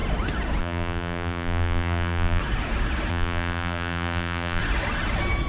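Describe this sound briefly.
A tobacco pipe being relit with a lighter and puffed on.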